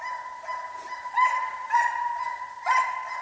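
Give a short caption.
Russian hounds baying in full cry on the chase.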